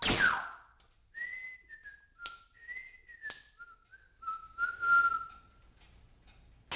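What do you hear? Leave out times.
Timneh African grey parrot whistling short phrases of stepping and gliding notes with clicks between them.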